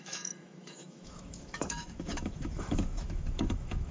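Metal tools clinking and knocking on a boat's propeller and its nut as the propeller is worked off the shaft. A brief ringing clink comes near the start, then from about two seconds in a run of irregular knocks and clinks, louder toward the end.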